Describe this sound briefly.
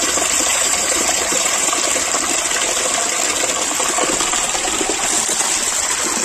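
Spring water trickling and splashing down a narrow channel over rock, a steady rushing hiss.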